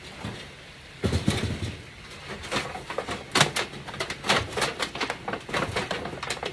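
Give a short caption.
Thin aluminum sheet crinkling and crackling in irregular bursts as it is handled and pressed by hand onto a wire-framed form.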